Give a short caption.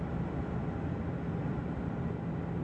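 Steady drone of a Bombardier Q400's twin Pratt & Whitney PW150A turboprop engines and six-blade propellers heard inside the passenger cabin: a constant low hum under an even rushing noise.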